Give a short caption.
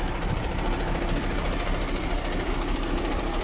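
MAN TGA 26.400 truck's straight-six diesel engine idling steadily with a mechanical clatter.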